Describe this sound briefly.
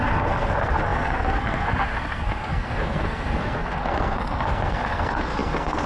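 Wind buffeting a bike-mounted or body-worn camera's microphone while a mountain bike is ridden at speed, a steady low rumbling roar with trail noise underneath.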